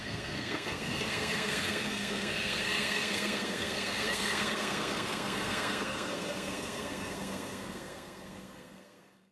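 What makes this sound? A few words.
diesel locomotive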